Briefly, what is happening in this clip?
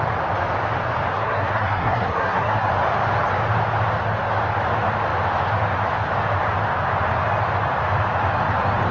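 Twin-engine widebody jetliner on final approach, its engine noise growing louder as it comes closer.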